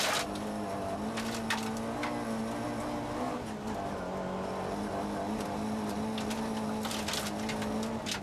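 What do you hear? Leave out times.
Rally car engine running hard, heard from inside the cabin on a gravel stage, with loose gravel rattling and pinging against the underbody.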